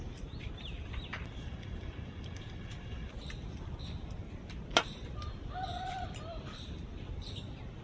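Low steady rumble under a lidded kadai of boiling water on a wood-fired clay stove, with faint bird chirps. A single sharp clink about five seconds in as the metal lid is lifted, and a brief scrape near the end.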